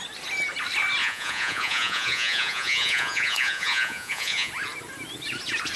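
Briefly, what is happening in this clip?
Birds chirping and calling, many short overlapping chirps one after another.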